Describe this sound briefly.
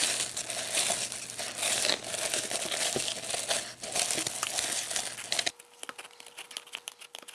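Plastic cling film crinkling and rustling in irregular handfuls as a dried paper-and-glue shell is worked off a plastic egg mould and the film is pulled free.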